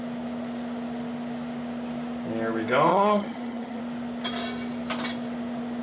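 A man's short wordless vocal sound, rising then falling in pitch, about two and a half seconds in, over a steady low hum. Two light clinks follow near the end.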